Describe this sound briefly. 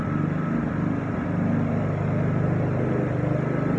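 Petrol walk-behind lawn mower engine running steadily while mowing.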